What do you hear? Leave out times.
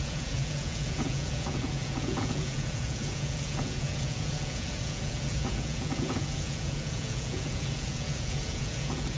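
Onion paste and black cumin seeds sizzling steadily in hot oil in a non-stick frying pan, fried to drive off the onion's raw smell, with a silicone spatula stirring now and then. A steady low hum runs underneath.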